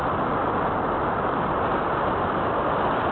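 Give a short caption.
Steady rush of air buffeting a small keychain camera mounted on the wing of an Easy Glider Pro RC glider in flight, an even noise that holds at one level throughout.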